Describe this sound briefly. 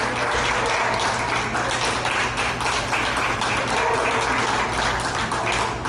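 Audience applauding.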